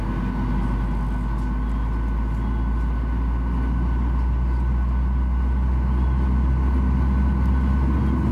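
Steady low drone of a Boeing 737-800's cabin as the airliner is pushed back, a deep hum with a faint steady whine over it, growing slightly louder toward the end.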